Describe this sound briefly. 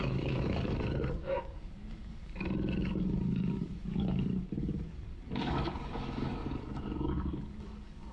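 Jaguar calling.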